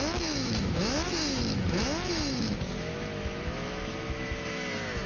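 Motorcycle engine revved hard three times, the pitch rising and falling with each blip, then held at high revs for a couple of seconds before falling off near the end.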